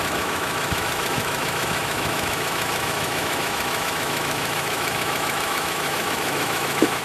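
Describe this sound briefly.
Proton Exora's engine idling steadily.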